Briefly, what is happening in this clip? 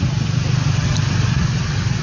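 A motor vehicle engine running with a steady low rumble.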